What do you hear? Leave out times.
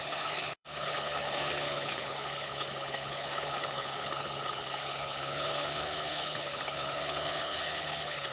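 Small petrol engine of a wheeled mini tiller running at high revs while its rotating tine head churns weeds and soil.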